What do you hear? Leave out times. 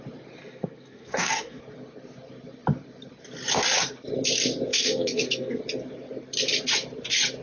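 Chef's knife chopping through a raw carrot onto a wooden cutting board: a handful of separate chops.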